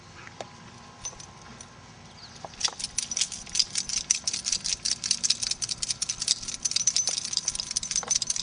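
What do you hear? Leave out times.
A dog's collar jingling in a fast run of metallic clinks as the dog scratches itself with a hind leg.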